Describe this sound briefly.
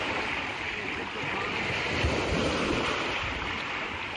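Sea waves washing onto a sandy beach, with wind buffeting the microphone.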